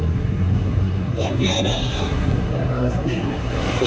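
Young children's voices, a few short utterances, over a steady low hum.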